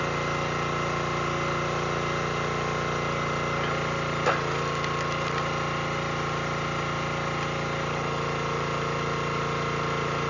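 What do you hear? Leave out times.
Small gas engine of a Black Diamond hydraulic log splitter running steadily, its tone shifting as the ram is worked to split rounds of firewood. A few short sharp knocks or cracks.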